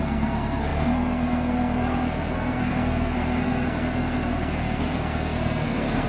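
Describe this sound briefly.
JCB Loadall telehandler's diesel engine running.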